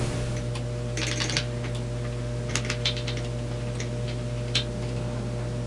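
Ratchet wrench clicking in several short runs while the rocker shaft retaining nuts are tightened a little at a time, over a steady low hum.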